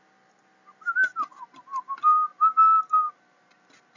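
A person whistling a short tune of several wavering notes for about two seconds, starting about a second in, with a few faint clicks.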